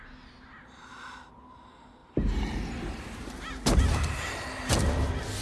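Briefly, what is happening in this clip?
Crows cawing.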